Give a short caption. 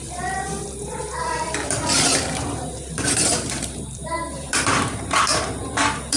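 Steel ladle stirring thick cooked mung daal in an aluminium pressure cooker, clinking and scraping against the pot's sides.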